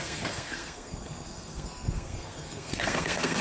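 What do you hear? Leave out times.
Folding camping wagon rattling and clicking over grass as it is pulled, in two bursts.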